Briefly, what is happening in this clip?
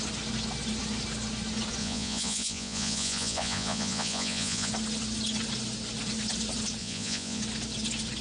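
Breaded chicken drumsticks frying in hot oil in a wok: a steady sizzle with scattered crackling pops, and a few sharper clicks.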